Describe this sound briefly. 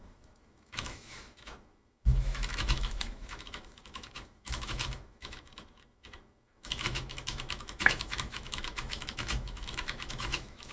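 Typing on a computer keyboard.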